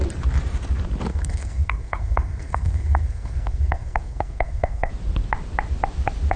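A quick run of soft, sharp clicks, about three or four a second, beginning about one and a half seconds in.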